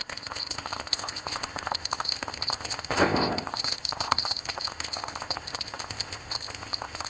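Surface crackle and steady hum of an early-1930s optical film soundtrack, with one short, loud burst of noise about two and a half seconds in.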